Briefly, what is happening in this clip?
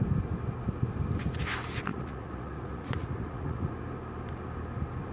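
Steady low rumble of an idling car engine.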